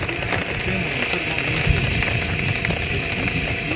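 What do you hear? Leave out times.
Outdoor ambience.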